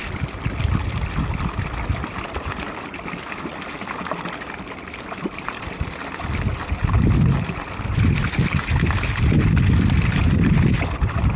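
Wind buffeting the Samsung Galaxy Camera's built-in microphone in irregular rumbling gusts that grow stronger from about halfway. Underneath runs a steady hiss of falling water from garden water spouts.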